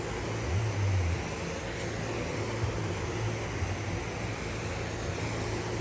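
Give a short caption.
Hot-water carpet extraction wand spraying and sucking across soiled commercial carpet, a steady vacuum rush with hiss, broken by a few brief low thumps as the wand is worked back and forth.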